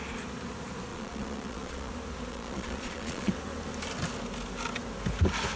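A honeybee swarm buzzing steadily in a freshly opened hive box. A few light knocks and one sharper thump a little after five seconds in.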